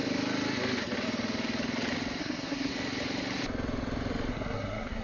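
Dual-sport motorcycle engine running steadily at road speed, with road and wind hiss. About two-thirds of the way through, the hiss thins and the low rumble grows.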